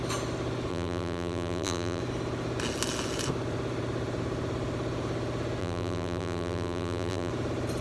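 Stick welder striking a short arc on a broken axle shaft: a brief sizzle of under a second about two and a half seconds in, over a steady low machine hum, with a few light clicks of the electrode holder and metal being handled.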